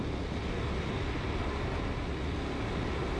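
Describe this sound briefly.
A vehicle on the move: a steady engine and road rumble that runs unbroken, with a few faint steady tones above it.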